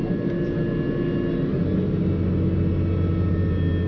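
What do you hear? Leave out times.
New Holland T6.180 tractor engine running steadily, heard from inside the cab, with a thin whine above the engine drone.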